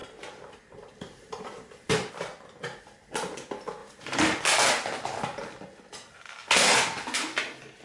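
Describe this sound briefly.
A plastic game console casing being pulled and pried apart by hand.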